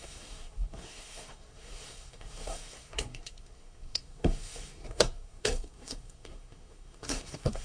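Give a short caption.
A cardboard shipping case being opened by hand: packing tape tearing in a few longer rips, with scattered knocks and scrapes of cardboard being handled.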